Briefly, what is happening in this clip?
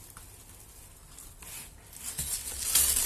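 Webbing straps of F-ONE Platinum 3 kiteboard bindings being threaded through the foot-strap pads and fastened, with hook-and-loop closures pulled open and pressed shut: a run of short scratchy rips and rustles.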